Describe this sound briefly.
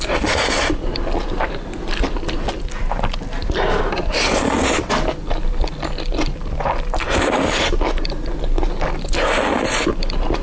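Close-miked eating of saucy noodles.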